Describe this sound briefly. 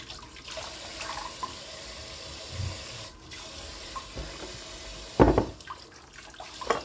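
Dishes being washed by hand under a running kitchen tap.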